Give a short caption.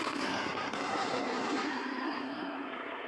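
A vehicle driving past on the road.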